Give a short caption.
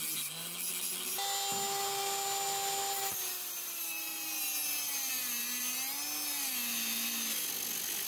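Handheld rotary tool with a small abrasive cut-off wheel cutting a rusty steel rod, with a harsh grinding hiss. The motor's whine keeps dipping in pitch as the wheel bites and rising again as it eases off.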